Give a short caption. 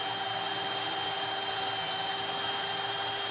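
Automatic magnetic drill motor running steadily with a whine while a stack annular cutter bores through stacked mild steel plates.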